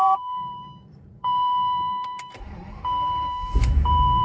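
A 1992 BMW 750iL's warning gong chimes repeatedly, about every second and a half, after a quick beep sequence at the start. From about the middle, the V12 engine cranks on a jump pack and catches about three and a half seconds in, settling into a running rumble.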